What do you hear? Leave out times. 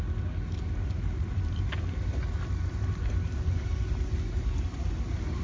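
Classic car engines running, a low steady rumble.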